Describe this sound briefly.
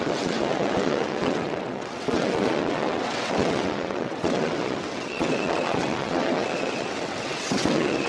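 Fireworks going off in a dense barrage of crackling bangs.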